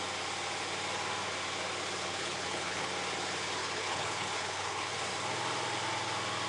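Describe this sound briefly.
The Loncin engine of a homemade skid steer runs steadily at raised speed, driving the hydraulics.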